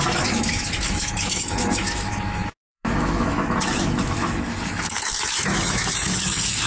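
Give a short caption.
Industrial crusher machine running and grinding material, a dense rattling, cracking noise over a low machine hum.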